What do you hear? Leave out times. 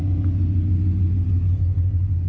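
2018 Ford Mustang GT's 5.0 V8 and loud aftermarket exhaust heard from inside the cabin under acceleration.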